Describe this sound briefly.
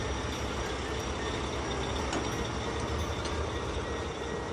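Heavy construction-machine diesel engine running steadily under load, as for a backhoe loader digging, with three short clicks spread through.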